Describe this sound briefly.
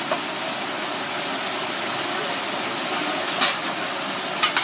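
Charcoal fire under a wire grill basket of mud crabs, crackling with frequent sharp pops over a steady sizzling rush.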